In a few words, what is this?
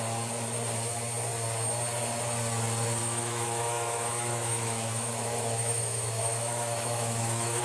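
vacuum cleaner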